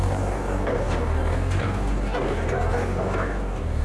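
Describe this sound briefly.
1948 Ford 8N tractor's four-cylinder flathead engine running under load while its PTO drives a Woods M5 rotary cutter through brush, with scattered sharp cracks of stems and branches being cut.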